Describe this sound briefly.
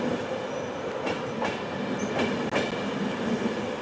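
LNER InterCity 225 train of Mark 4 coaches rolling past at close range, its wheels clicking over rail joints in a clickety-clack over a steady rumble.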